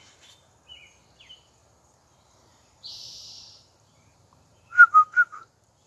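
Four short, loud whistled notes in quick succession about four and a half seconds in, with faint small-bird chirps earlier and a brief hiss about two and a half seconds in.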